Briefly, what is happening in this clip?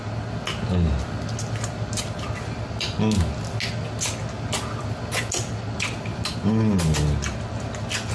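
Close-miked eating of snow crab legs: wet smacking and sharp clicking mouth and shell sounds scattered throughout.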